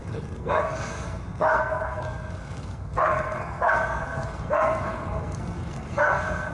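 A dog barking six times at uneven intervals, each bark sharp and pitched.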